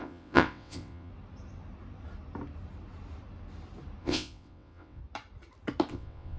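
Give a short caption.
Household items being handled and set down: a scatter of sharp clicks and knocks.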